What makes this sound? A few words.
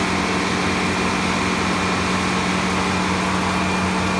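sawmill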